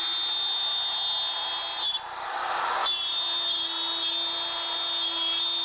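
Electric power tools cutting fiberboard, their motors running with a steady high whine. A DeWalt drill bores holes in a fiberboard disc, then a wood router runs over a fiberboard sheet. About one and a half seconds in, the whine gives way to a rougher stretch of about a second before the steady whine returns.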